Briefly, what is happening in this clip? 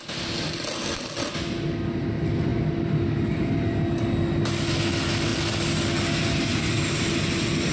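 Cloos GLC 503 CAPO MIG welding set switched on and idling, a steady machine hum holding one constant tone.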